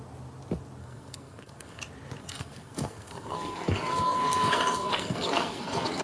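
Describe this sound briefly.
A cold start of a Dodge pickup's diesel engine, 20 degrees out, played back through a phone's speaker.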